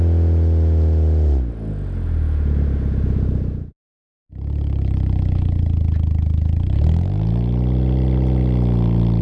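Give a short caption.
Peugeot 206 exhaust heard at the tailpipe under way: the engine's note climbs as it accelerates and drops away when the throttle is lifted, over and over.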